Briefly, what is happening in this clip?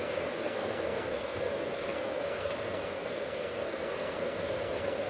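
Steady rain falling on a corrugated metal roof and a wet tiled yard, an even, unbroken hiss that does not change.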